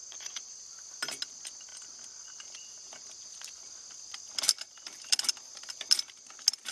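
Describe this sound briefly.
Metal hand tools clinking and knocking against the wellhead fittings in scattered sharp clicks while an adapter is screwed onto the pump's sucker rod. A steady chorus of insects runs underneath.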